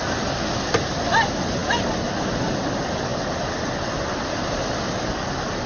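Sea waves breaking and washing up the beach in a steady rush. There is a sharp click about a second in, and two brief high calls just after.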